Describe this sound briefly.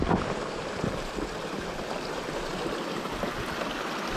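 A stream running steadily.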